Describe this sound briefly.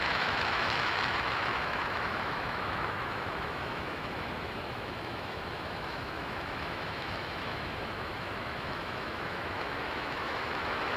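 RS-25 liquid-hydrogen/liquid-oxygen rocket engine firing steadily in a ground hot-fire test.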